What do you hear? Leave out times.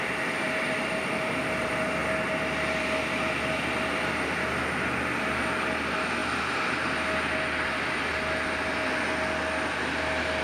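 Turbofan engines of a taxiing Embraer E170 regional jet running at low power: a steady jet whine with a clear held tone.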